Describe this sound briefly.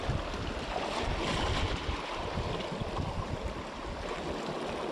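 Small waves washing and splashing over rock ledges at the water's edge.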